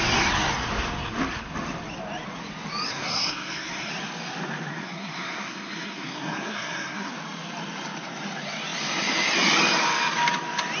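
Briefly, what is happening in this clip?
Team Associated SR7 1/7-scale electric RC car running laps on asphalt.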